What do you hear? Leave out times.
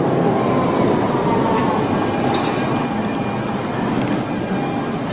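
Modern articulated street tram running on its rails: a steady rumble of wheels on track.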